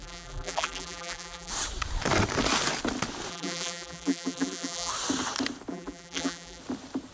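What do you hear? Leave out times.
Scattered rustles, scrapes and sharp clicks of an ice angler handling a winter rod and gear, with clothing rustling, on snowy ice.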